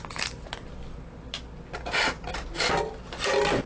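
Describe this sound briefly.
Handling of a Kracie Tsukameru Fushigidama DIY candy kit: plastic packaging crinkling and small plastic spoons tapping and scraping in the kit's plastic trays while the solutions are mixed.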